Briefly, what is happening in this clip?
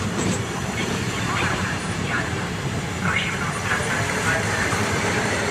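Old passenger coaches rolling slowly past, their wheels rumbling and clattering over the rail joints.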